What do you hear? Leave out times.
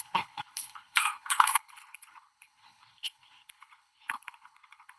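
Computer keyboard keys clicking.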